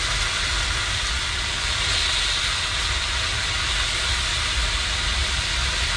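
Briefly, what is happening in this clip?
Steady sizzle of butter and food frying in a pan on a woodstove, over a steady low rumble.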